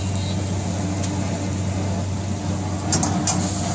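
Large gas wok burner burning with a steady low rush under a carbon-steel wok, with a few short metal clinks and scrapes of the ladle against the wok about a second in and again near the end as the paneer is tossed.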